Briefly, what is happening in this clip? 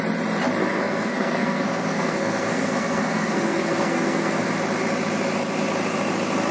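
JCB 3DX backhoe loader's diesel engine running steadily as the machine works its backhoe arm and loader bucket against the ground to climb out of a low spot.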